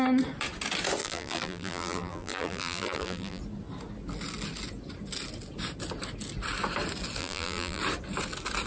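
Scissors cutting through a folded sheet of red paper, two layers at once: a run of irregular snips with short pauses between them.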